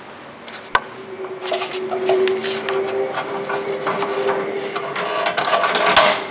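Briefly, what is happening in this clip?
Plastic defrost drain tube of a side-by-side refrigerator being handled and pushed into its clip at the bottom of the cabinet.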